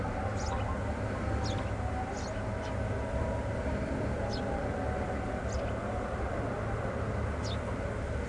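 Outdoor ambience: a steady low rumble with a faint wavering tone in the middle, and short high-pitched chirps every half second to a second.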